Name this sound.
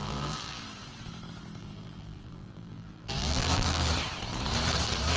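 brush cutter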